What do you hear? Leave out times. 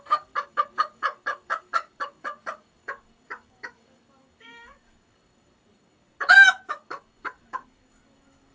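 Hen cackling.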